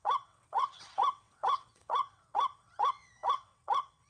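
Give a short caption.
White-breasted waterhen (ruak-ruak) call.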